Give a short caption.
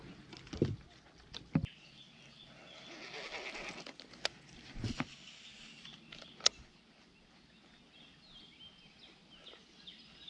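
Handling and casting sounds on a fishing boat.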